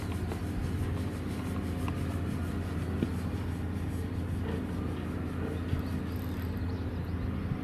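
Spinning reel cranked at a steady pace to retrieve a squid jig, a faint rhythmic ticking that stops about six and a half seconds in as the retrieve is halted. A steady low rumble runs underneath throughout.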